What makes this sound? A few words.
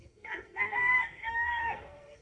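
rooster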